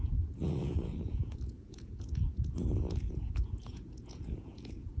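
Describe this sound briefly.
Scottish Fold cat snoring in its sleep close to the microphone.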